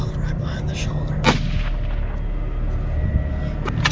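A scoped hunting rifle fired once about one and a half seconds in: a single sharp crack with a short fading tail, over a steady low rumble.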